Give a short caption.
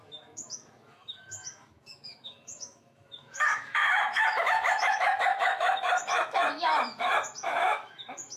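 Ayam ketawa (Indonesian laughing chicken) rooster crowing its long stuttering crow: a quick run of repeated notes that sounds like laughter.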